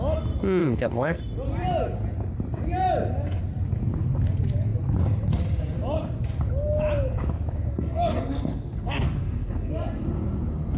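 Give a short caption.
Football players shouting short calls to each other across the pitch during play, with the occasional thud of the ball being kicked and running footsteps.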